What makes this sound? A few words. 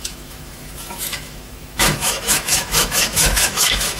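scrubbing brush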